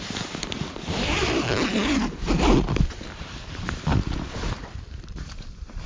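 Irregular rustling and scraping handling noises with a few sharp clicks, loudest around the middle.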